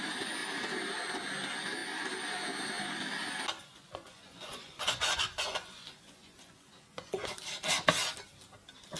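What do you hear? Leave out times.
Knife slicing tomatoes on a wooden cutting board, a few sharp strokes.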